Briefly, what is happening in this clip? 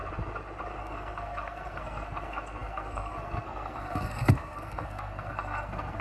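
Small crawler bulldozer's diesel engine running under load while it pushes dirt and rubble, with the clatter of its steel tracks. It grows louder as the dozer comes closer.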